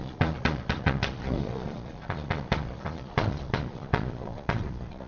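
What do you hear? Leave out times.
Chalk on a blackboard while someone writes.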